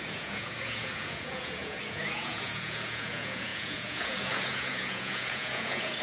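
Electric radio-controlled stadium trucks racing on a dirt track: a steady high whine of their electric motors and drivetrains, with tyres on the dirt.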